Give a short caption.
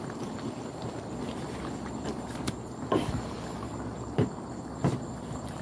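Low, steady hiss of a gas burner under a wok of curry simmering.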